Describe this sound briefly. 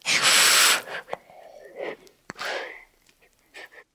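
Asian water monitor hissing: a series of short, breathy hisses.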